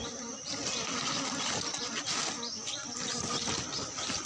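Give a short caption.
Steady high buzz of forest insects, with many short repeated chirps.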